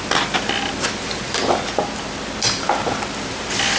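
A page of a hardcover picture book being turned by hand, with soft paper rustles and light clicks. The sharpest click comes about two and a half seconds in.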